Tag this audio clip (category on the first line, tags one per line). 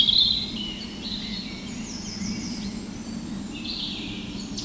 Soundscapes > Nature
soundscape
artistic-intervention
Dendrophone
nature
modified-soundscape
sound-installation